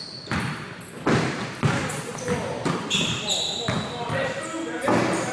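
Basketballs bouncing on a hardwood gym floor: several sharp, echoing bounces, the loudest a little over a second in and about five seconds in.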